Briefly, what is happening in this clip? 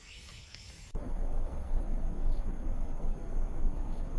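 Forest ambience.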